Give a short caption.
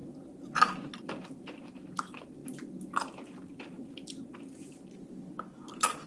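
Close-miked chewing of sugar-coated mandarin tanghulu, the candy shell crunching and cracking between the teeth among wet mouth sounds.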